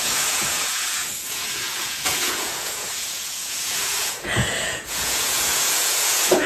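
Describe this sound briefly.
Air hissing as a person blows hard by mouth through a straw into the valve of a giant balloon to inflate it. It comes as three long blows, with two short breaks to take a breath between them.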